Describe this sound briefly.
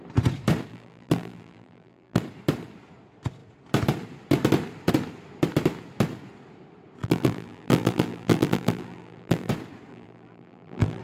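Fireworks display: aerial shells bursting in rapid volleys of sharp bangs, in clusters separated by short gaps.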